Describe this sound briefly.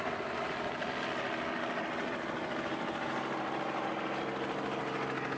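Robinson R44 Raven II helicopter in a low hover and hover-taxi, its two-blade main rotor and six-cylinder Lycoming IO-540 piston engine running steadily.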